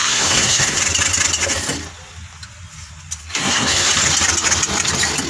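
Carburetted car engine running with a misfire, a limp that is traced to a weak spark plug. Under a steady low hum come two louder, hissy stretches of about two seconds each, with a quieter gap between them.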